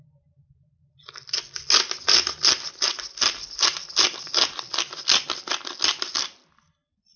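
Hand-twisted pepper mill grinding black peppercorns, a quick rhythmic crunching at about three to four grinds a second, starting about a second in and stopping near the end.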